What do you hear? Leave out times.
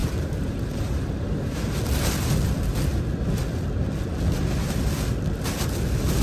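Hurricane-force wind with driving rain buffeting the microphone: a dense, steady rush with heavy low rumble, gusting above 82 mph.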